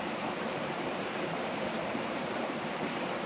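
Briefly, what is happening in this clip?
A shallow rocky stream flowing steadily over stones, an even rushing of water.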